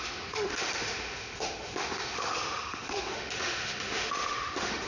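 Tennis rally on an indoor hard court: a string of sharp racket-on-ball hits and ball bounces, the loudest about half a second in and about three seconds in.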